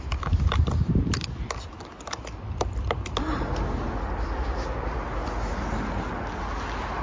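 A metal spoon clinking and scraping in a glass of shaved ice as the halo-halo is stirred: a quick run of sharp clicks for about three and a half seconds. Then a steady rushing noise takes over.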